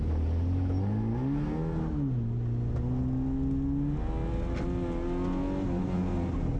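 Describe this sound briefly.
Car engine driven hard through an autoslalom course.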